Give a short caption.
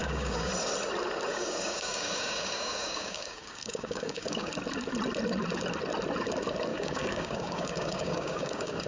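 Scuba regulator breathing heard underwater.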